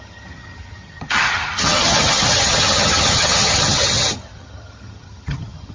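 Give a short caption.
Cordless ratchet with a Torx bit spinning out the bolts of a plastic trim cover.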